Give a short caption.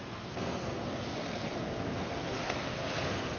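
Ocean surf breaking.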